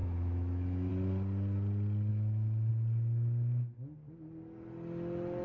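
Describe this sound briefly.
Full-bolt-on 2018 Honda Accord's 1.5-litre turbocharged four-cylinder, heard from inside the cabin, accelerating hard through the gears of its six-speed manual. The engine note climbs steadily in each gear and breaks off at about five gear changes, climbing more slowly in the higher gears.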